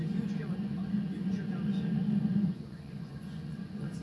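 Indistinct voices over a steady low hum, the hum dropping in level about three quarters of the way through.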